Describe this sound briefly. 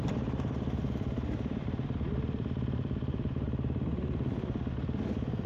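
GasGas MC 250 motocross bike engine running steadily at low revs.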